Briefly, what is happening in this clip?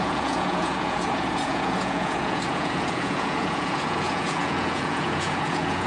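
Toyota 7K 1.8-litre four-cylinder engine running steadily on LPG gas, driving a fish-feed extruder through V-belts and pulleys.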